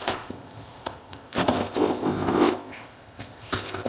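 Cardboard boxes being handled and pulled open: scraping, rustling and tearing of cardboard and packing tape, loudest about one and a half seconds in.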